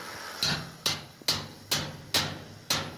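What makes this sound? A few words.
hammer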